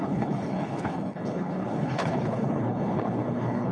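Steady road and drivetrain hum heard from inside the cabin of a Citroen C5X on the move, with a single short high chirp about halfway through.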